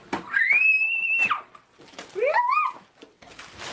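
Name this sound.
child squeal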